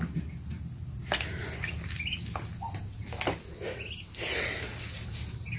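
Steady high-pitched trill of crickets, with a few faint splashes and drips as a Muscovy duckling paddles and dunks in a shallow plastic bowl of water.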